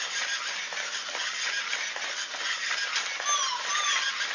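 Sony AIBO ERS-210 robot dog walking on carpet, its leg servos whirring and clicking with each step. Two short falling chirp tones sound about three and a half and four seconds in.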